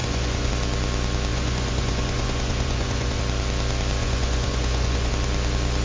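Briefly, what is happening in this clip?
Steady electrical mains hum with even hiss, the noise floor of an old home-video recording. No game sounds, crowd or voices can be made out above it.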